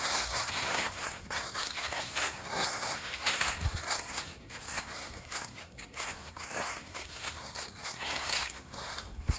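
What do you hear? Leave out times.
Footsteps through dry fallen leaves.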